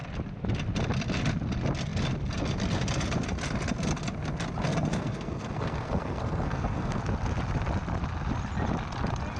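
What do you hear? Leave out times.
Wheeled dog cart rolling fast over a rough dirt forest trail behind a sled-dog team: a steady rumble with constant clattering and knocking from the rig.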